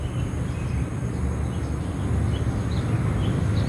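Birds chirping in short, scattered calls over a steady low outdoor rumble that grows slightly louder about two seconds in.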